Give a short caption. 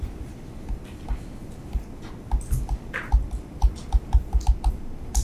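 Stylus tapping and scratching on a tablet or pen-display surface during handwriting.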